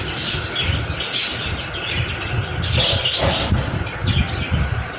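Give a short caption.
Small caged birds chirping over and over, over low handling noise.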